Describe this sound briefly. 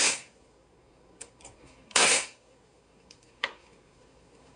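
Bostitch pneumatic staple gun firing staples into wooden bee frame joints: six sharp shots at uneven intervals.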